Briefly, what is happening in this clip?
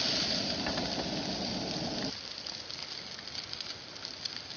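Eggs sizzling in a hot nonstick frying pan on a portable gas camp stove, with a few clicks and scrapes from a spatula.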